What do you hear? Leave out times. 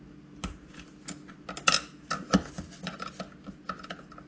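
Flathead screwdriver prying at a plastic part held by metal gripper clips, making irregular clicks and scrapes.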